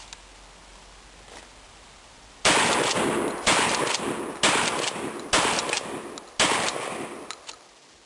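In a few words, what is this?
shotgun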